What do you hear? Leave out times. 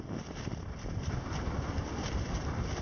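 Strong gusty wind buffeting the microphone: a loud, rumbling noise that swells and eases with the gusts.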